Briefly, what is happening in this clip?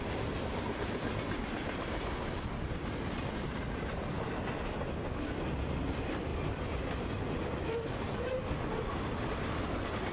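A CN freight train passing close by.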